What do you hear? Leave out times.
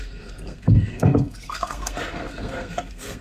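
Water poured from a plastic filter jug into a drinking glass, with dripping and trickling.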